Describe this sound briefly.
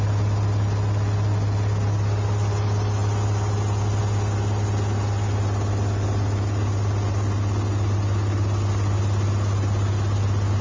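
Jabiru 3300 six-cylinder aircraft engine with Rotec liquid-cooled heads, running steadily at about 2,100 rpm with the propeller turning during a ground test run.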